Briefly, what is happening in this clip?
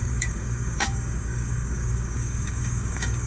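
A few sharp metal clicks as a brake caliper's parts are handled and fitted together.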